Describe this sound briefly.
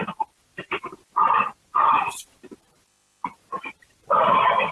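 Animal calls in short separate bursts.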